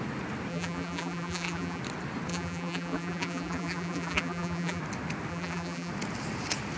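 Siamese cat chewing a mouse: faint, irregular crunching clicks, with a sharper snap about halfway through.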